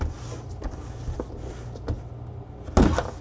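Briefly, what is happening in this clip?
Cardboard box handled and opened by gloved hands: rustling and scraping of the flaps, with several sharp knocks as the box is turned and set down.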